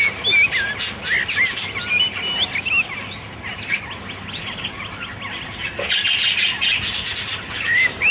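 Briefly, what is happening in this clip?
Budgerigars chattering.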